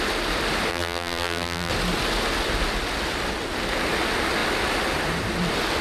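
Steady hiss of heavy rain and tyres on a flooded road, heard from inside a moving car with the windscreen wipers running.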